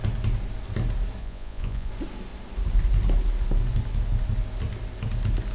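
Typing on a computer keyboard: irregular keystrokes in short runs, over a low steady hum.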